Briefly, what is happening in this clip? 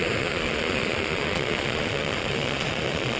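Small rocky woodland stream cascading down a slope: a steady rush of falling water.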